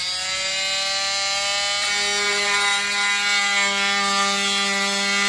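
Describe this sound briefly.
Cordless oscillating multi-tool cutting a small tab off a plastic motorcycle part.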